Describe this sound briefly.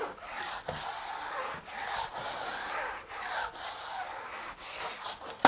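Drywall taping knife scraping and rubbing across a sheet waterproofing membrane on a foam shower pan in repeated strokes, pressing out trapped air bubbles. A single sharp knock a little before the midpoint is the loudest sound.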